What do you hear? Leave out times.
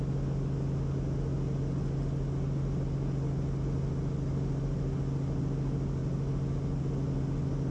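Helicopter in flight: steady, loud drone of engine and rotors with a strong, unchanging low hum.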